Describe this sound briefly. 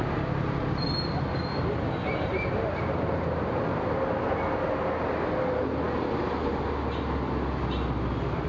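Steady city street traffic noise: motorbike and car engines running and passing, a continuous even rumble with no single event standing out.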